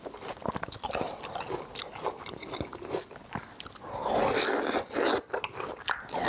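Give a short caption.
Close-up eating sounds of half-moon watermelon: wet, crisp bites and chewing.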